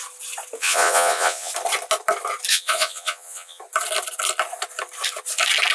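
Black plastic adjustable legs on a kitchen base cabinet being turned and fitted by hand: a busy run of plastic clicking and scraping.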